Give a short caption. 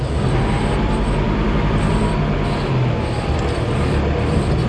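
Engine of a GAZ-69 offroad special running hard under load while driving over rough dirt terrain, heard from the open cab, its note rising and falling repeatedly as the driver works the throttle.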